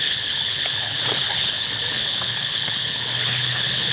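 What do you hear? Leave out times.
Insects droning steadily at one high, even pitch, over a low steady hum, with a few faint short chirps.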